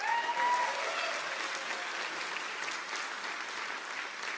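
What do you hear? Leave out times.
Audience applauding steadily.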